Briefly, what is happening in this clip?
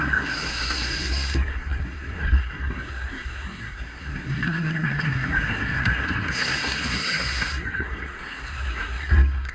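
Scuba diver breathing through a regulator underwater.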